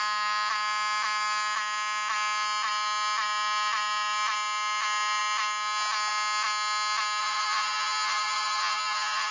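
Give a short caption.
Spectronics-branded Wheelock 7002T-24 mechanical fire alarm horn sounding continuously, set off from a pull station. It gives a loud, harsh buzzing tone with short, regular dropouts, the horn skipping a beat with each flash of the unit's strobe.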